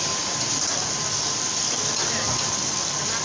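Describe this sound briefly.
Steady rushing noise of a restaurant's open cooking station, with gas burners under a wok and a steaming soup pot, and a few light clicks.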